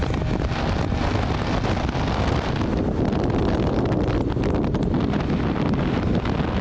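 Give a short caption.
Honda CRF450RL's single-cylinder four-stroke engine running at speed, its pitch rising and falling with the throttle, under heavy wind buffeting on the microphone.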